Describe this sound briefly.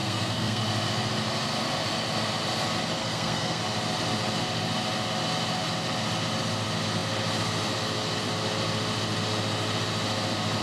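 Claas Jaguar self-propelled forage harvester running under load while chopping standing rye: a loud, steady engine and machine drone.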